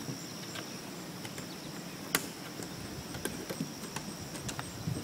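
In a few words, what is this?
insect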